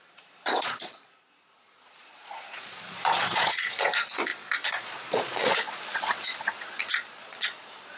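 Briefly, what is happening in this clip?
Irregular metallic clinks and taps of a hand wrench and small hardware against a motorcycle's frame and ignition coil bracket as the coil is unbolted.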